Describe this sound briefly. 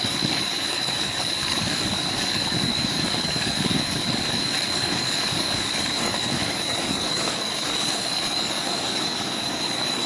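Co-rotating twin-screw food extruder running steadily as it puffs sorghum and millet flour into pellets: a constant machine noise with a steady high-pitched whine over it.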